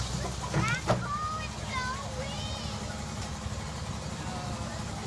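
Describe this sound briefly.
Backhoe engine running steadily while its bucket repeatedly smashes down on a car body, each blow a sharp crunch of crumpling sheet metal.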